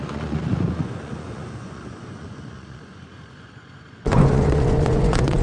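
Motorcycle wind and road rumble fading away as the bike slows. About four seconds in it cuts sharply to a loud motorcycle engine running at a steady high cruising speed, with wind rush.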